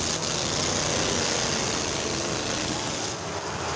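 Demolition derby cars' engines running together, a steady, dense engine noise.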